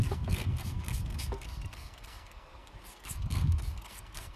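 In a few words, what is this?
spray bottle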